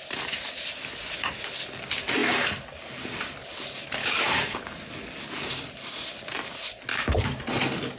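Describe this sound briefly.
Hands crushing and crumbling a block of dyed gym chalk into loose powder: irregular dry crunches and sandy rustling.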